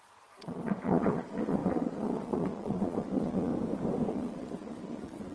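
Thunder: a sudden crack about half a second in, loudest a second in, then a rolling rumble that fades over the next few seconds.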